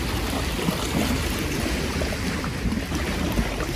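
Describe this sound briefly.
Small sea waves lapping and trickling against shoreline rocks, with a steady low rumble underneath.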